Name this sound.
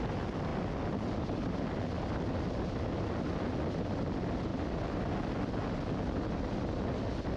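police siren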